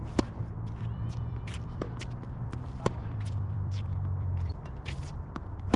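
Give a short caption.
Tennis rally: racket strikes on the ball.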